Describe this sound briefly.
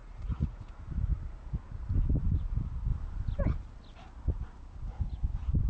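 A Pharaoh hound and a Bengal cat playing on grass: irregular dull thumps and scuffling as they move.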